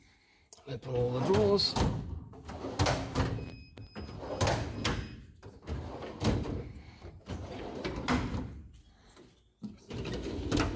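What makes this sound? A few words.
toolbox drawer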